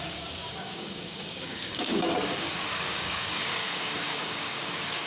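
Spice paste sizzling steadily in a metal kadai, fried until its oil has separated. About one and a half seconds in there is a short clatter and thump as boiled jackfruit pieces are tipped into the pan, and the sizzle is a little louder afterwards.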